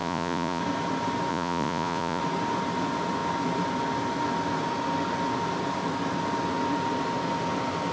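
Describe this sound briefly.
COLZER commercial dehumidifier running: a steady rush of air from its blower with a steady mid-pitched whine.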